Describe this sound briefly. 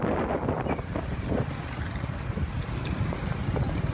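Wind buffeting the microphone over a steady rumble of engine and road noise from a motorcycle moving through city traffic.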